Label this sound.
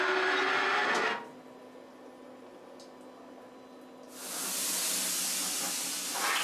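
air blow gun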